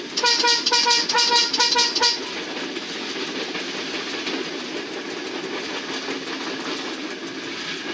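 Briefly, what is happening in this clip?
Horn of a moving passenger train heard from inside the cab, sounded in five blasts, the fourth one short, over the steady running noise of the train on the rails.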